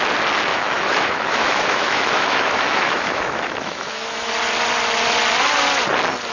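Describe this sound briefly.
Quadcopter drone's propellers and motors heard from a camera slung right beneath them.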